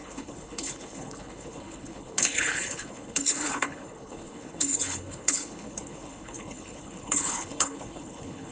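Metal spoon scraping and knocking against a black iron wok while stirring a simmering curry, a series of sharp clinks a second or two apart over a steady low bubbling.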